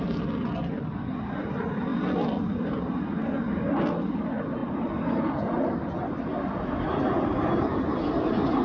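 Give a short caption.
Jet noise from an F-22 Raptor's twin afterburning turbofans as it flies overhead. The sound is loud and continuous.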